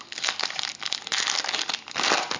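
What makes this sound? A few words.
card pack wrapper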